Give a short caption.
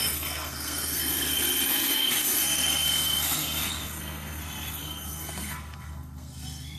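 Electric RC car with a ducted-fan (EDF) jet mounted, its motors whining high and gliding up and down with the throttle.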